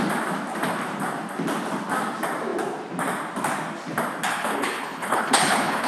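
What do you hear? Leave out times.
Table tennis balls clicking off bats and tables in rallies at several tables at once: an irregular stream of sharp clicks, often overlapping.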